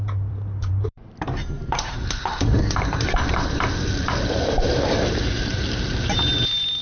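Food sizzling as it fries in hot oil, with sharp clinks and taps of utensils against a pan. A bright ringing tone comes in near the end, then everything fades out.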